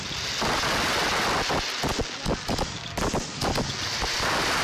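Loud barrage of firework shells bursting in quick, overlapping succession, with stretches of dense hiss between the bangs.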